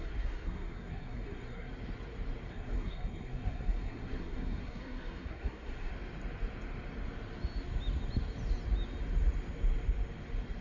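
Wind buffeting the microphone: an uneven low rumble that rises and falls in gusts, over a steady faint high-pitched drone, with a few faint short chirps around the middle.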